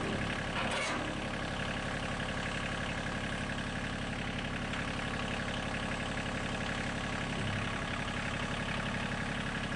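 Kioti CK2610 compact tractor's three-cylinder diesel engine idling steadily, with a brief clatter about half a second in.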